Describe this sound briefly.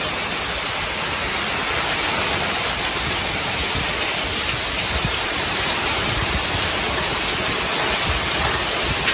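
Heavy thunderstorm rain pouring steadily, heard from under a metal porch roof.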